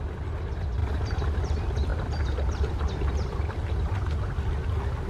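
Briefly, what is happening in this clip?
Wind noise on the microphone, a steady low rumble.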